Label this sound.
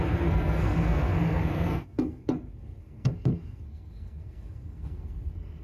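machine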